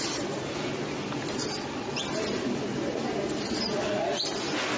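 Infant macaque squealing: a run of high, thin cries, each rising and then falling in pitch, coming about once a second.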